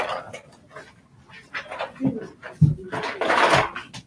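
Packaging and items being handled, with scattered short rustles and a louder rustling burst near the end. Two brief, low voice-like sounds come in the middle.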